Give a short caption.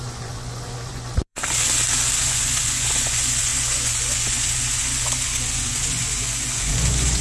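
Pork siomai simmering in liquid in a pan, making a steady sizzling hiss.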